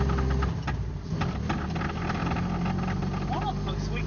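A Honda D15 four-cylinder engine running, heard from inside the car's cabin. About a second in, its deep steady drone drops away, then the engine note climbs slowly as the car pulls. It is skipping and has no power, a fault the owners put down to a bad wiring harness.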